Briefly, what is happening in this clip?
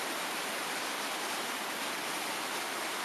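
Whitewater rapid rushing steadily: a dense, even wash of churning water with no breaks.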